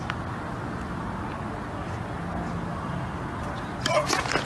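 Steady outdoor background noise, then about four seconds in a single sharp, loud pop of a tennis racquet striking the ball on a serve.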